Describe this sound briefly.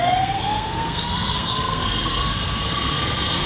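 Heavy road traffic with a low, steady rumble of engines.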